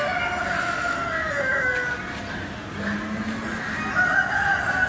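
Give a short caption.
Rooster crowing.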